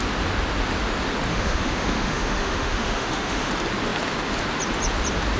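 River water rushing steadily, an even hiss of flowing water, with three faint short high chirps near the end.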